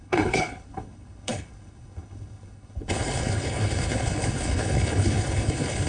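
Two sharp metallic clanks and a lighter knock from a stainless steel pot, the loudest sounds. About two and a half seconds in, a steady hiss with a low rumble starts suddenly: the water with dried quince slices heating toward the boil in the lidded pot.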